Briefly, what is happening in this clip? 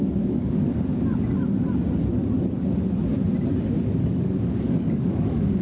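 Steady low rumble of wind buffeting the microphone, with no distinct events, while a bulk carrier rolls down the slipway on inflated rubber airbags.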